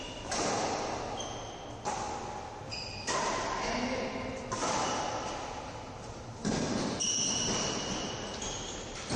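Badminton rackets striking a shuttlecock in a doubles rally: about seven sharp hits, one every second or so, each ringing out in the echo of a large hall.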